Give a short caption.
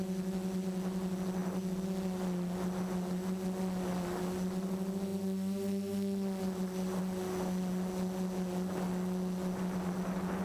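F330 quadcopter's brushless motors and propellers whining steadily in flight, heard from the camera on board, the pitch shifting a little with the throttle.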